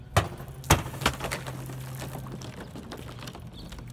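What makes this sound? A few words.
blade chopping bottles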